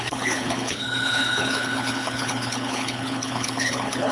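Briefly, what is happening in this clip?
Several small mechanical contraptions built from Lego, K'Nex and Meccano running together, heard as a steady low hum with irregular sharp clicks and knocks from their moving parts. A few short high-pitched tones come and go, with voices in the background.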